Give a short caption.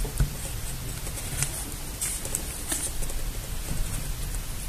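Graphite pencil tracing firmly over the lines of a drawing on the back of a paper sheet: faint, irregular scratching strokes of the lead on paper.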